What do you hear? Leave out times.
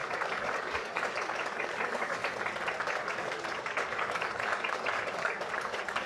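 Audience applauding.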